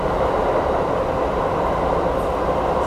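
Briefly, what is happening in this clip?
Tokyo Metro 2000-series subway train running, heard from inside the car.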